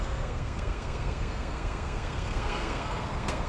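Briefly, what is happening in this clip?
Busy city street traffic noise with a steady low rumble, heard from a camera moving along the road.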